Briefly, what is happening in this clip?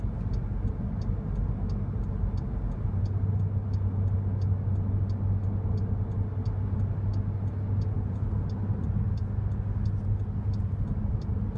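Steady road and engine noise inside a car's cabin at highway speed, with a strong low hum.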